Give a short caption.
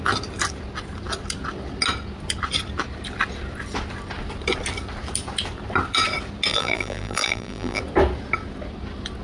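Metal spoon and fork clinking and scraping on a ceramic plate while eating: scattered sharp clicks, some in quick clusters, with quiet gaps between.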